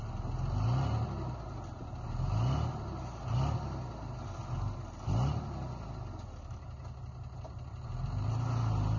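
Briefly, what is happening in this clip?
Small Komatsu D20P bulldozer's diesel engine running steadily.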